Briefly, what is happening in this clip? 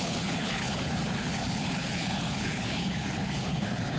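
Pratt & Whitney PW1500G geared turbofan engines of a Bombardier CS300 (Airbus A220-300) running as the airliner rolls along the runway.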